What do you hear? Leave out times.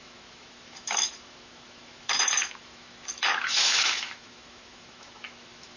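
A budgerigar knocking and pushing small plastic and paper objects about on a countertop: four short bursts of clattering and rattling.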